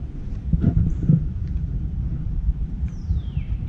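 Steady low rumble of a vehicle rolling slowly, with a bird's whistle sliding down in pitch near the end and a short high chirp about a second in.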